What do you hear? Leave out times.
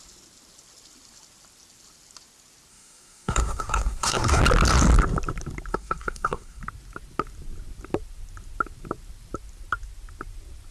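Water sloshing and splashing around a sea kayak, with a low rumble and many scattered sharp clicks.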